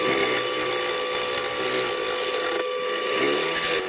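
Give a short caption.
Clarke wood lathe running with a gouge cutting into a spinning green log, roughing it round, with a steady motor hum under the scraping of the cut. The sound changes abruptly several times.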